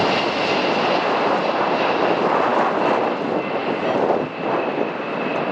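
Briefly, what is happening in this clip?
Boeing KC-135 Stratotanker's four jet engines at take-off power as it climbs out and passes overhead.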